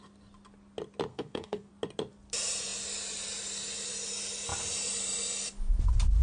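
A few light taps and scrapes as powder coat is spooned into the plastic cup of a powder coating gun, then the gun spraying powder with a steady hiss for about three seconds. About five and a half seconds in, a loud low rumble takes over.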